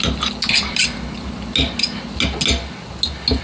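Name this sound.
forks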